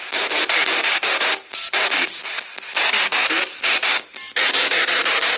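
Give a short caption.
Spirit box radio scanner sweeping through stations, played through a JBL Bluetooth speaker.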